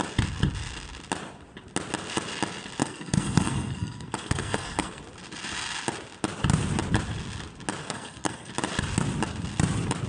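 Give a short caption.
Fireworks display: aerial shells bursting in near-continuous succession, a steady barrage of sharp bangs and deep booms.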